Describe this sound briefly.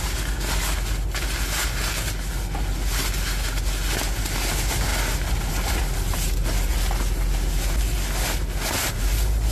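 Nylon sleeping bag rustling and crinkling as it is rolled up by hand, over a steady low rumble.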